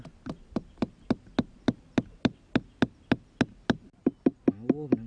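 Small hammer striking bamboo stakes to drive them into sandy ground: a regular run of sharp taps, about three or four a second, turning into quicker, lighter taps near the end. A low steady hum is heard briefly at the start and again near the end.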